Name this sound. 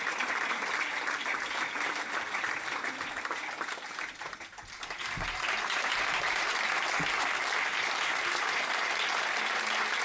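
audience applause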